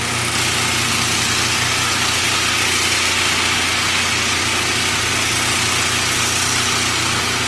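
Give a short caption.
Steady machine hum with an even hiss over it, holding constant throughout.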